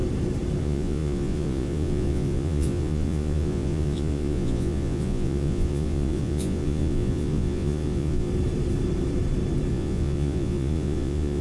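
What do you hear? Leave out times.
Jet airliner cabin noise while the aircraft rolls on the ground.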